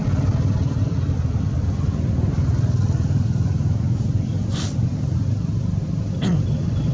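An engine running steadily close by, a low even hum. About four and a half seconds in there is a short hiss, and a sharp click near the end.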